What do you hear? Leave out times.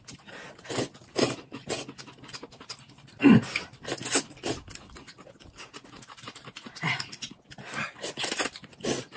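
Close-up eating sounds: rice noodles being slurped and food chewed, as scattered short slurps and mouth smacks.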